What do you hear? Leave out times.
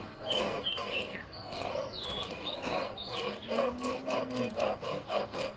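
Stone pestle grinding wet red oxide pigment in a stone mortar: repeated rubbing and scraping strokes as the pigment is worked into oil paint. Birds chirp now and then.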